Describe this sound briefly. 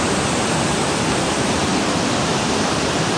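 Tomara waterfall: water cascading in many thin streams down a rock face and splashing onto stones below, a steady, unbroken rush.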